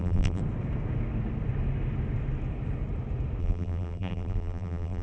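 Steady low rumble of a car's engine and tyres heard from inside the cabin while driving, with a single sharp click about half a second in.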